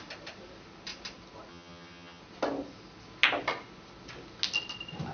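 Billiard balls clacking: faint clicks at first, then two louder knocks about two and a half and three and a half seconds in, and a quick run of clicks near the end.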